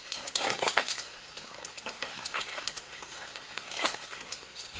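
Tent poles clicking and rattling together and tent fabric rustling as the frame of a dome tent is put together. There is a cluster of sharp clicks about a second in and another around four seconds in.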